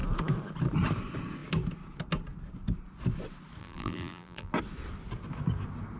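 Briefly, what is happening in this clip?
Irregular clicks and knocks of a hand tool working on a seat-rail bolt at the base of a car's driver's seat, with some rustling of hands and tool.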